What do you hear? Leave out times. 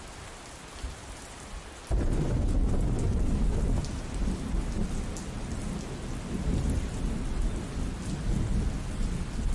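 Steady rain falling, with thunder.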